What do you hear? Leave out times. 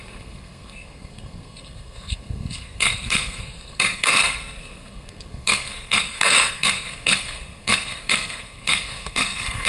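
Handgun fire at a timed practical-shooting stage.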